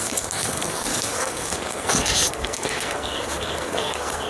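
Small wood campfire crackling under a frying pan, with scattered sharp pops, a louder scrape a little after two seconds in and a few faint high chirps near the end.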